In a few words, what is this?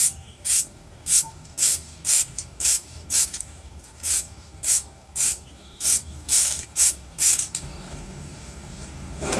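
spray can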